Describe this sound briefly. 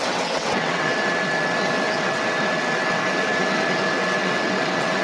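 Airbus A330-243's Rolls-Royce Trent 700 jet engines running, a steady loud rush with a faint whine.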